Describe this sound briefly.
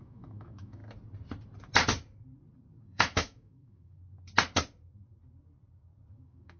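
Pneumatic upholstery stapler firing staples through a vinyl seat cover into a plastic golf-cart seat base.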